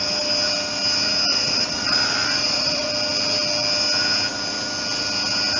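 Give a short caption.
Wood lathe running with a resin-and-wood bowl spinning while a cloth is held against its inside applying finish, giving a high, steady rubbing sound over the motor's whine.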